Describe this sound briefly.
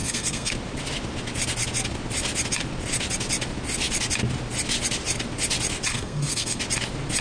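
Scissors snipping through a sheet of EVA craft foam, cutting it into thin fringe strips: a run of quick, irregular, crisp snips.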